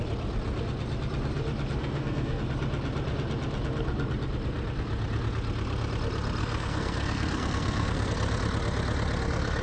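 Ursus C-360's four-cylinder diesel engine running steadily during a dynamometer power test, naturally aspirated with its turbo disconnected.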